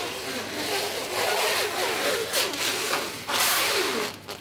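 Plastic cling film being pulled off its roll and stretched around a hanging carcass, a hissing rasp of plastic with a couple of louder pulls in the second half. Voices murmur in the background.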